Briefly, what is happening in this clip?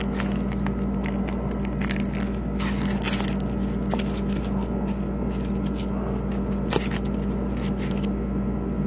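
Kitchen knife cutting through a Hershey's white chocolate bar with candy bits on a wooden cutting board: scattered snaps, crackles and scrapes.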